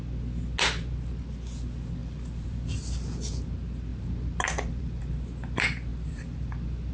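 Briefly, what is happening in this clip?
Wooden grip panels being handled and pressed onto a Colt Python revolver's stainless steel frame.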